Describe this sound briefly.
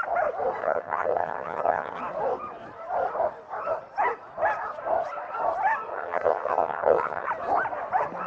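A team of sled dogs barking, yipping and whining together, many overlapping calls with no pause. This is the excited din of dogs eager to run.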